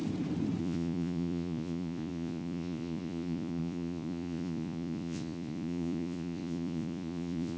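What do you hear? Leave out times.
Steady low rumble of engine and airflow noise inside a Boeing 737-800's passenger cabin during the landing approach.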